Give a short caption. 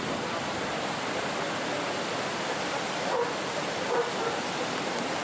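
A dog barking a few short times over a steady rushing hiss.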